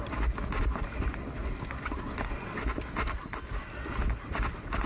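Footsteps on a stony dirt track, uneven and a few each second, over a steady low rumble.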